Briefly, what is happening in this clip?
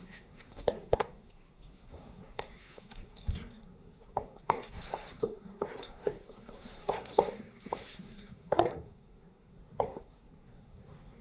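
A shepherd-mix dog chewing and gnawing a rope toy: irregular sharp clicks and crunches of teeth working the rope.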